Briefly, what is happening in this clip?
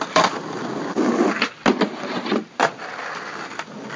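Skateboard wheels rolling on asphalt, broken by repeated sharp clacks of the board: ollie pops and landings on and off a skate bench.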